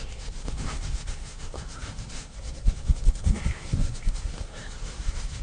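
A towel rubbing briskly over wet hair close to the microphone: a continuous scratchy rustle, with a few soft low thumps about two and a half to three and a half seconds in.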